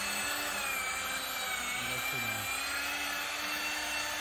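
Electric rotary polisher running steadily, its pad rubbing over freshly sanded car paintwork, with a constant high motor whine.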